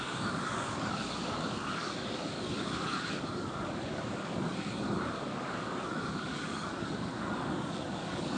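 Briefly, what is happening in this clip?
Propane roofing torch burning steadily, heating rolled torch-down roofing membrane.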